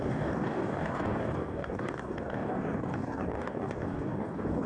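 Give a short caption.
Fireworks bursting over water: a scattering of sharp bangs and crackles from the shells. They sit under loud, steady wind noise on the microphone.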